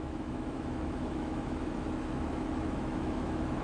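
Steady city street noise from a busy intersection: an even, unbroken hiss with a low traffic hum, without distinct events.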